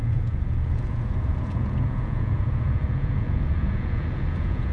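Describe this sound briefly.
BMW 530d's straight-six diesel engine and road noise at speed, heard inside the cabin.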